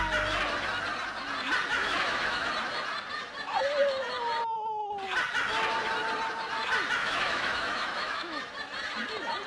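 A group of people laughing, in two stretches split by a sudden half-second gap near the middle, cutting off abruptly near the end.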